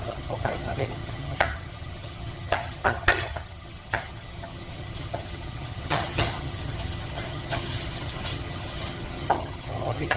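Cooked rice scraped from a metal container into a frying pan of sizzling mixed vegetables and egg, then stirred with a wooden spoon: irregular scrapes and knocks against the pan over a light sizzle. A steady low hum runs underneath.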